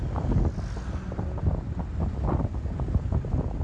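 Wind buffeting the microphone of a moving motorcycle: a loud low rumble broken by irregular gusts, with the bike's running noise underneath.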